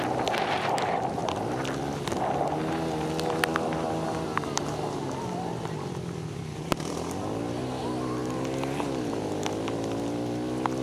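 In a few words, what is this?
motorcycle engine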